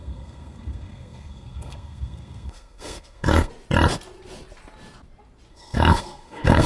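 Piglet giving four loud short calls, in two pairs about three and five and a half seconds in. Before them a low steady rumble; near the end a quicker run of short sounds.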